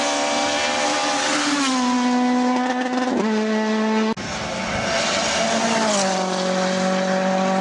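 Rally car engine running hard, its pitch holding steady for a second or two and then dropping several times, with an abrupt cut about halfway through.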